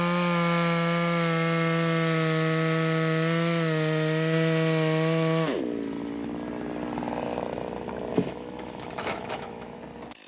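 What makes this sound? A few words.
chainsaw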